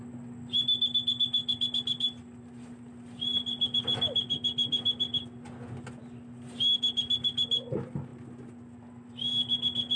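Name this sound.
whistle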